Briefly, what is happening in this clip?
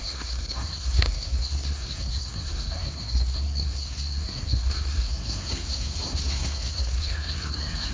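Insects trilling steadily in the forest, a high, even buzz that never stops, over a low rumble and a few faint clicks.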